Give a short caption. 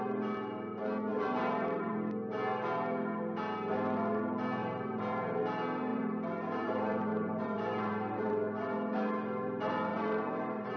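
Full peal of several church bells swinging together, their strikes overlapping in a continuous, unbroken clangour, played from a computer bell simulator.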